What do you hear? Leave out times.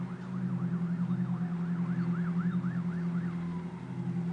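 Emergency vehicle siren.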